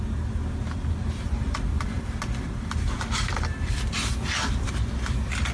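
Handling noise: a run of light clicks and taps as a small glass tumbler is moved and set down on a laminated card. About halfway through comes a rustle as a cloth is rubbed over a strip of mink false eyelashes. A low steady hum runs underneath.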